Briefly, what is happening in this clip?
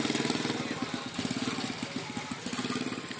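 Small ATV (quad bike) engine running at low speed, its level and pitch swelling and dipping with the throttle.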